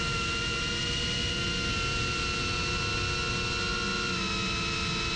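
A Cinelog 35 FPV quad's brushless motors and propellers whining at steady cruise throttle, several tones held nearly level with a slight dip in pitch about four and a half seconds in. Wind rumble on the onboard camera sits beneath the whine.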